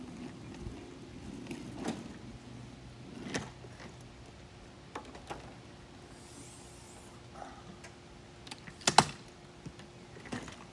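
Rolling suitcase wheels rumbling briefly over concrete, then scattered clicks and knocks as an SUV's rear hatch is opened and the suitcase's telescoping handle is pushed down, the loudest a sharp clack about nine seconds in.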